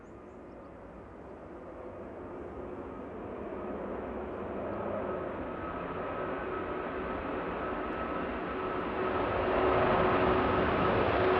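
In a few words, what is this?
airliner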